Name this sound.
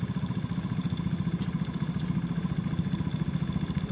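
race car engine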